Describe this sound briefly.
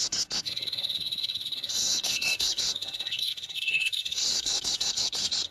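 Bird-lure recording of ashy tailorbird calls: bursts of rapid, high repeated notes over a continuous high-pitched trill, the phrases repeating over and over. The sound cuts out abruptly for a moment several times, as in an edited loop.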